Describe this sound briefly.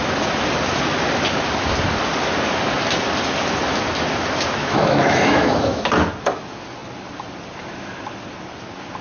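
Steady rain falling on a swimming pool and wet patio.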